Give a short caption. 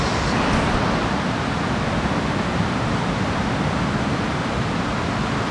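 Steady rush of a river flowing over a rocky bed.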